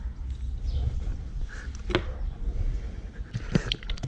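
Low, steady wind rumble on the microphone, with a few sharp clicks from a metal spatula and a plastic mustard bottle being handled: one about two seconds in and two close together near the end.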